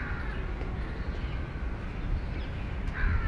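Birds calling outdoors: a few short harsh calls near the start and another near the end, over a low steady background rumble.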